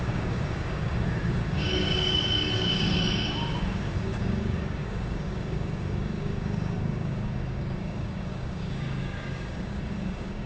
Soundscapes > Urban
Paco Park, Manila Philippines
A green refuge in the city where footsteps echo softly within circular walls. Paco Park, once a resting place turned into a serene park for reflection and rest. The blend of history and calm makes it a quiet escape from Manila’s rush. Specific sounds you can hear: student chatter, slight vehicle sounds, wind, birds, usual quiet park, and more.
Manila, Quiet-Ambience, Park, People, Field-Recording, Urban, Paco-Park, Vehicles